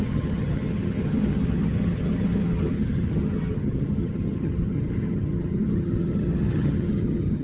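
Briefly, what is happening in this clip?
Cabin noise inside a PAZ 320414 city bus on the move: a steady low rumble of engine and road.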